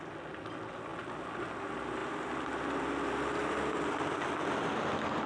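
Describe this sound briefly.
Cars driving over a level crossing just after the barriers lift, their tyre and engine noise growing steadily louder as one comes close.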